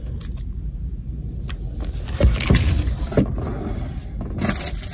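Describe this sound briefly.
Handling noises from a plastic snack cup and utensil.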